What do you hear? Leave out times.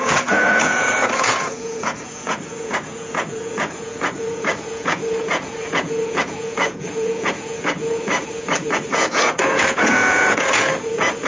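A home all-in-one printer printing: a rapid, even train of mechanical clicks over a pulsing steady hum.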